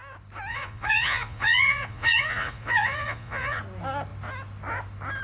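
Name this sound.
puppy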